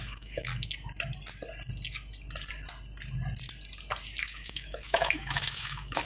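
Irregular crackling and snapping of dry, papery skins as roasted jackfruit seeds are cracked and peeled by hand.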